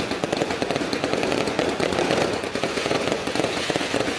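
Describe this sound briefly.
Multi-shot fireworks firing rapid, dense volleys of launches and bursts with crackle.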